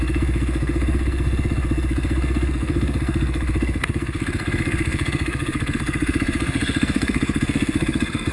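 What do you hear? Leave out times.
Kawasaki KLX450 dirt bike's single-cylinder four-stroke engine running at low, steady revs, with a couple of sharp clicks.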